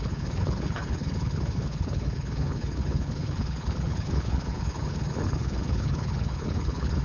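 An engine idling steadily with a fast, even low pulse, and one sharp click shortly before the end.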